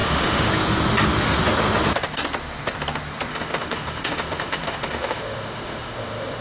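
Typing on a laptop keyboard: irregular key clicks, starting about two seconds in and easing off about halfway through. Before that, a low steady hum stops suddenly about one and a half seconds in.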